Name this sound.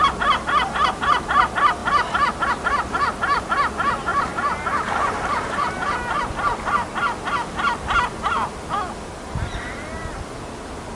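bird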